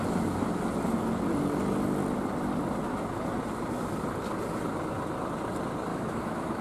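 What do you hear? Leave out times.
Large coach bus idling at a stop with a steady engine rumble.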